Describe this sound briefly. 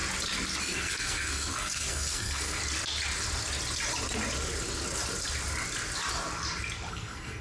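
A washroom sink tap runs steadily into the basin. A few sharp clicks and knocks sound over it, as small things are handled and set down on the counter.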